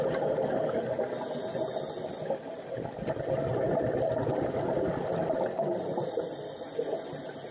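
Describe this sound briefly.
Scuba diver breathing through a regulator, recorded underwater inside a camera housing.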